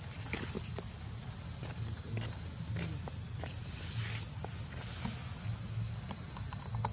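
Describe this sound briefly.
Steady, high-pitched chirring of an insect chorus.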